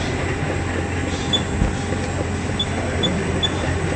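Steady machinery noise from a factory floor, with short high-pitched beeps: one about one and a half seconds in, then three in quick succession near the end. The beeps are key-press tones from the touchscreen of an Anritsu SSV-series checkweigher as settings are tapped in.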